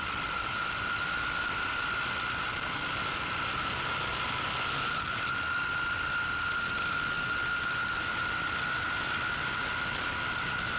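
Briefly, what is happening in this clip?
Motorcycle riding at a steady cruising speed: the engine runs under a constant high whine, with wind noise over the microphone.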